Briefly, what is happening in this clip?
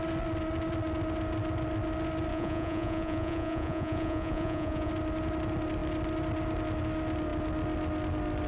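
Parrot minidrone quadcopter's small electric motors and propellers whining at a steady pitch in flight.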